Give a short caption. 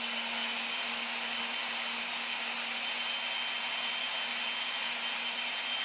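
Countertop blender motor running steadily at full speed, blending a thick vegetable smoothie.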